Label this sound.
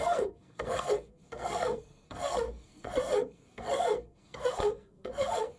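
hand file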